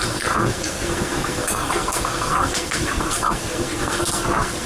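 Small Transformers collectible figurine being worked onto its display base by hand: scattered light plastic clicks and taps at an irregular pace.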